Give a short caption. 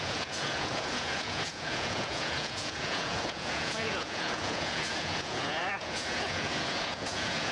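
Corrugated-board printer with rotary die cutter running: a loud, steady mechanical clatter with frequent sharp knocks as board sheets feed through its rollers and die.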